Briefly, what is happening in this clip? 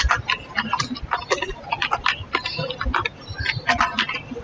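Computer keyboard keys clicking under typing.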